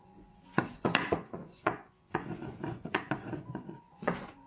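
Wooden rolling pin rolling back and forth over green matcha mochi dough in a series of rough, rumbling strokes. The strokes start about a second in and pause briefly in the middle.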